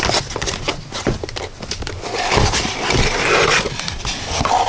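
A small white cardboard box being handled and opened by hand: a few knocks and taps on the box, the loudest about two and a half seconds in, then cardboard and paper rustling as the lid comes up.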